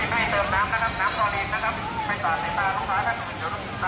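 A nearby voice, fairly high-pitched, talking through most of the moment over a steady low rumble of outdoor crowd and city noise.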